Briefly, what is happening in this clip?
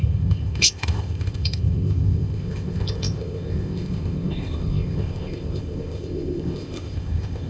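Birds chirping faintly, over a steady low rumble.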